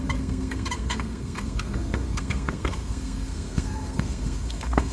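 Dry-erase marker squeaking on a whiteboard as a word is written, in many short high-pitched strokes, over a faint steady hum.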